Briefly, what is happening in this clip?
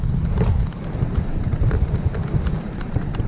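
Wind buffeting a helmet-mounted camera's microphone, over the rattle and knocks of a full-suspension mountain bike riding fast down a rough dirt singletrack.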